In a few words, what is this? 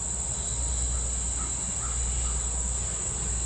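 insects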